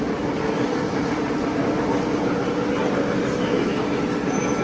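Model trains running on expo layouts: a steady, even rumble with a low hum.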